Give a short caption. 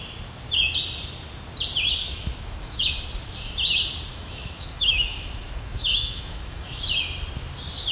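A chorus of many songbirds chirping and singing without pause: short, quick high notes overlapping one another, over a steady low rumble.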